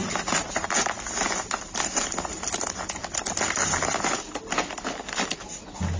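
Plastic snack packets and sachet strips crinkling and rustling as they are handled, in a quick run of crackles.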